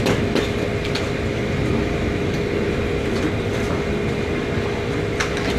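Steady background noise with a faint constant hum and a few soft clicks.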